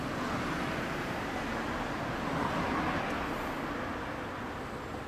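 Motor vehicle noise without a clear engine note, swelling to a peak about two and a half seconds in and then fading.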